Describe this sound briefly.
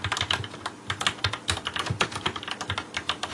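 Typing on a Cherry G81-1800 keyboard retrofitted with lubed Gateron Yellow linear switches on a stainless steel plate: fast, continuous keystrokes with a few brief pauses.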